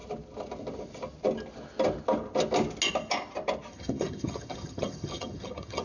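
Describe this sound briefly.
Phillips screwdriver turning out sheet-metal screws that hold an evaporator coil to a metal cold box: irregular small clicks and scrapes of metal on metal, a few sharper ones among them.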